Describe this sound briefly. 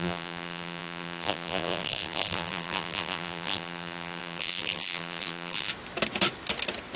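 Plastic Lego bricks handled and pressed together: scattered sharp clicks and light plastic clatter.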